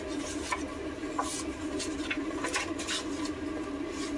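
Paper pages of a handmade junk journal being turned and handled by hand: faint, scattered short rustles and light paper taps.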